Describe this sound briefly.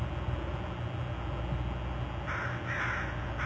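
Repeated bird calls.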